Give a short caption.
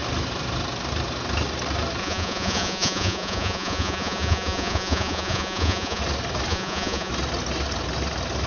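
Tractor diesel engines running at idle.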